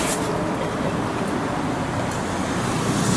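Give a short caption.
Small clicks from the RAV4 liftgate gas strut's end fitting and retaining clip being pried with a screwdriver and worked off its ball stud.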